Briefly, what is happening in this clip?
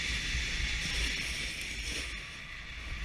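Snowboard sliding and carving down a groomed run.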